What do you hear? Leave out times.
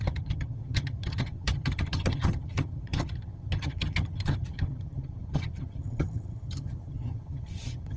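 Typing on a computer keyboard: irregular runs of key clicks.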